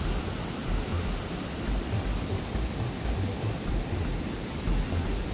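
Mountain creek waterfall cascading over boulders: a steady, even rush of falling water.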